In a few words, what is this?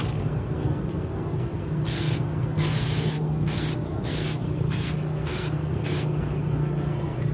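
spray can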